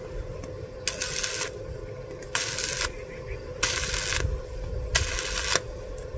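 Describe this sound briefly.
Stick welding on a square steel-tube frame.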